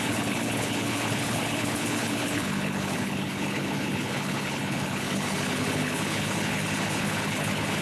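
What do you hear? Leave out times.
Hirth 2706 two-stroke aircraft engine running on its very first start from cold, turning a two-blade IVO propeller.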